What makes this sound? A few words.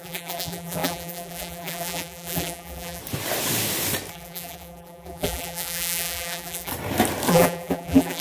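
packaging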